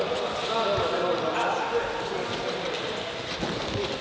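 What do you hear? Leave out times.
Freestyle wrestling practice on gym mats: repeated thuds of bodies and feet hitting the mats, mixed with overlapping, indistinct voices of the wrestlers and coaches.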